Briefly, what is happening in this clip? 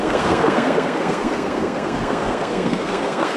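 Rushing river water, a steady wash of whitewater.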